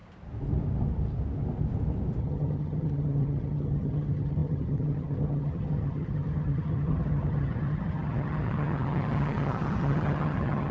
Chengguang Rd., Chenggong Township - Traffic, rain, Thunder
Traffic Sound, The sound of rain, Thunder
Zoom H2n MS+XY
Chenggong Township, Taitung County, Taiwan, September 2014